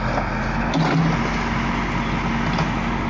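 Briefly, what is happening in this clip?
Case backhoe loader's diesel engine running steadily while the backhoe arm works brush out of a ditch.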